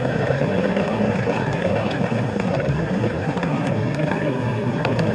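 The four 18-cylinder Wright R-3350 radial engines of the B-29 Superfortress "Doc" running steadily as the bomber moves along the runway, a dense, even rumble.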